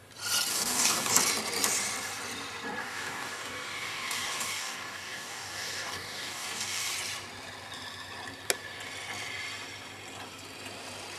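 A steel marble rolling along the plastic rails of a Quercetti Skyrail marble run, a continuous rattling rumble that starts about half a second in, loudest at first and then steadier. There is a sharp click at the start and another about eight and a half seconds in.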